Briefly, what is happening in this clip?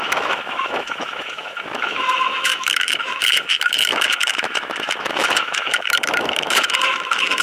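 Mountain bike, a Marin X-Trail 6.7, descending a rough, rocky forest singletrack at speed: constant clatter and knocking from the bike and its camera mount over rocks and roots, with tyre noise on gravel and some wind.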